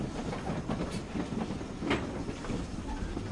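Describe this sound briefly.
Steam train pulling away, heard from a carriage window.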